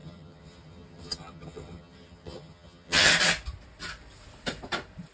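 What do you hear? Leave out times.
Hands handling paper stickers on a cardboard shipping box: scattered light taps, clicks and paper rustles as stickers are peeled and pressed on.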